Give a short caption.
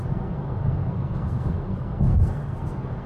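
Steady tyre and road noise inside a Tesla's cabin at highway speed, about 52 mph. It is broken by dull thumps.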